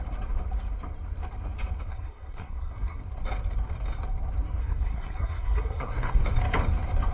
Bikuskis, Lithuania, the fence at abandoned sport yard
contact microphones on the fence surrounding abandoned sport yard
18 May 2019